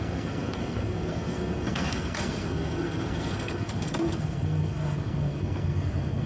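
Cab door of a 1969 Dodge D100 pickup being opened: two sharp latch clicks about one and a half seconds in, then a louder knock a couple of seconds later as the door swings open.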